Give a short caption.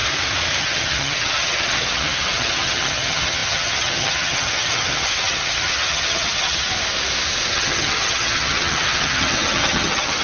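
Model trains running on the layout.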